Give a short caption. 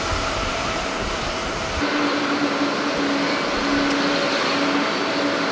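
Jet airliner engine noise. A Japan Airlines Airbus A350 drones steadily with faint whining tones as it climbs out.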